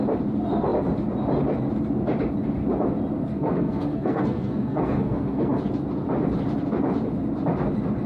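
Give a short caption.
Tobu 500 series Revaty electric train running, heard from on board: a steady running hum with a rhythmic clickety-clack of the wheels over rail joints.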